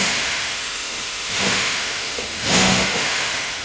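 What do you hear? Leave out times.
Pumpkin tips stir-frying in a hot wok over a gas flame: a steady sizzling hiss.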